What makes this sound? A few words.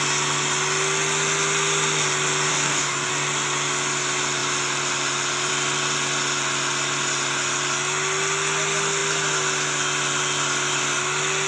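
angle grinder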